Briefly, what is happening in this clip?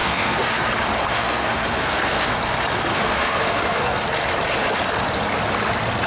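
Steady rush of flowing river water.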